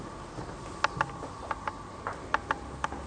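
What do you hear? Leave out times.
Irregular light clicks and ticks, some in quick pairs, over a faint steady whine: handling noise from a handheld camera carried through a room.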